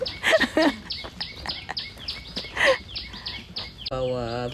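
People laughing, then about four seconds in Buddhist monks begin a steady chant in unison. Behind it a bird repeats a short, high, falling chirp about three times a second.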